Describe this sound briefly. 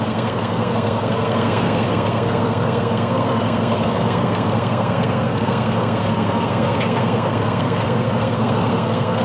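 Northwest 80D crane's engine running steadily while it holds a suspended load, with a few light ticks over it.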